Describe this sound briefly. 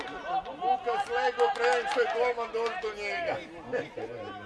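Several men's voices talking and calling out over one another, with no other sound standing out.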